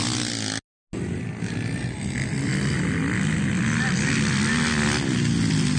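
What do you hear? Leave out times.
Dirt bike engines racing, repeatedly revving up and dropping back through the gears as the bikes pass, in short stretches cut together with three brief dropouts.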